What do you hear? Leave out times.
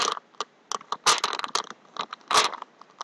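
Jelly beans and their plastic box being rummaged through close to the microphone: irregular bursts of rustling, clicking and crackling with short pauses.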